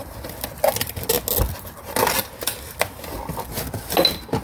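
A mortar and pestle being handled and pulled out of its cardboard box: a string of scrapes, rustles and small knocks.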